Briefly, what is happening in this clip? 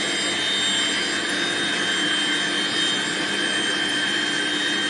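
Dog grooming dryer blowing steadily: a constant rush of air with a steady whine on top.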